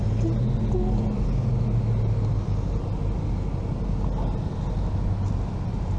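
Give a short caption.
Low engine rumble of a slow-moving motor vehicle, its low hum swelling and easing off several times.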